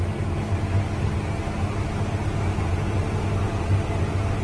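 Self-propelled crop sprayer's engine running steadily under load in second gear, a low droning hum heard from inside the cab.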